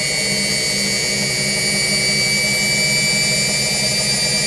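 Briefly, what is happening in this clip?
Washing machine running.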